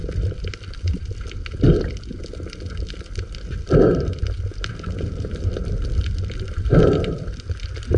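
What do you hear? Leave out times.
Muffled underwater water noise on a GoPro Hero 8 filming below the surface.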